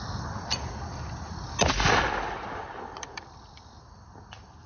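A single shot from a black-powder muzzleloader shotgun about two seconds in, sharp and loud, followed by a rolling echo that dies away over about a second. A steady chirring of crickets runs underneath.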